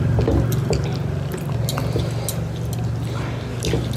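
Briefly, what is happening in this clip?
Eating rice and curry by hand from metal plates: soft wet squishes as fingers mix and scoop the food, scattered light clicks and taps against the plates, and chewing.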